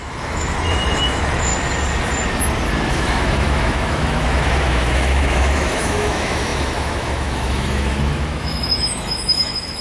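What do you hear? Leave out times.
Songbirds singing, a run of quick trilled phrases with short pauses between them.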